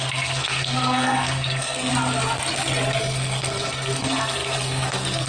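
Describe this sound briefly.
Sliced onions sizzling in hot oil in a kadai, with scattered light crackles over a steady low hum.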